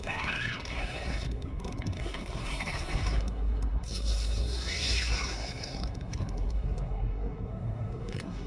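Spinning reel being cranked, its gears whirring and clicking in spells, as a hooked king salmon is reeled in. A steady low wind rumble runs on the microphone underneath.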